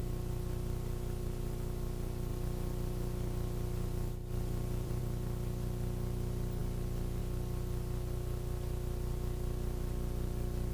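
Steady low electrical hum under an even hiss, the background noise of a multi-generation VHS copy, with a brief dropout about four seconds in.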